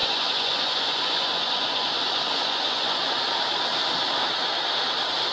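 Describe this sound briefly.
Summer insect chorus: a steady, high-pitched buzzing hiss that holds level without a break.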